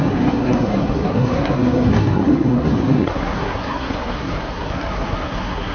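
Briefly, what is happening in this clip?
Trams running through a busy street stop with steady traffic noise.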